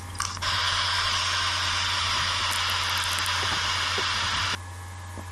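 Steady hiss over a constant low hum. The hiss cuts in just under half a second in and drops away abruptly about four and a half seconds in, leaving the hum.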